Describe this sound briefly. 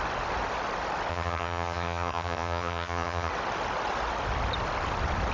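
Geese honking here and there in the distance over a steady outdoor hiss.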